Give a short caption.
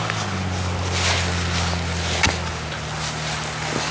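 A motor vehicle engine running steadily.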